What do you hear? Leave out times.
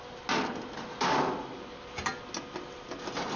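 Liquid being ladled and poured at a cooking stall: broth scooped from a boiling stockpot and sauce poured into a steel tray. Several loud splashes and clatters stand out over a steady background hum.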